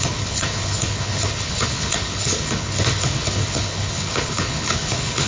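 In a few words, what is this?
makeup sponge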